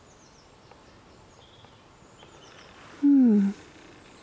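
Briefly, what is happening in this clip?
Small birds chirping and singing in spring woodland.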